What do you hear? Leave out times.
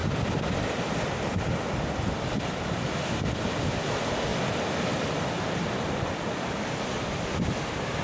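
Sea surf breaking and washing in steadily over a black volcanic rock shore, with wind gusting on the microphone in short low rumbles throughout.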